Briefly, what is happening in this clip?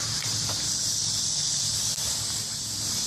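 Insects buzzing steadily, with a steady low hum underneath and a few sharp clicks.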